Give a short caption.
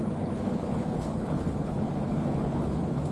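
MAN D2066 inline-six diesel and ZF EcoLife six-speed automatic of a MAN A95 city bus, heard from inside the passenger cabin as the bus pulls along the road.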